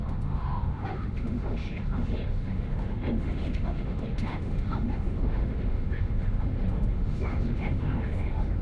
Zhabei District, Shanghai - Line 10 (Shanghai Metro)
from North Sichuan Road station to Yuyuan Garden station, Binaural recording, Zoom H6+ Soundman OKM II